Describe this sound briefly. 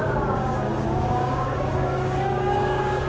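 A crane's hoist drive whines while lowering a clamshell grab on its cable, its pitch sliding down, rising again, holding.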